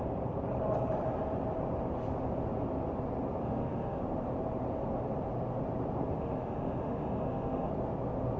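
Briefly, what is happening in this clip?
Badminton rally on an indoor court.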